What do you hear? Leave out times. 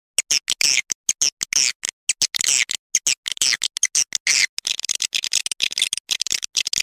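Swiftlet call recording, the kind played through loudspeakers to lure swiftlets into a nesting house.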